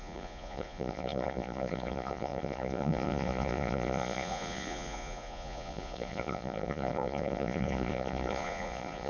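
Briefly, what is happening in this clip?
Scuba regulator breathing underwater.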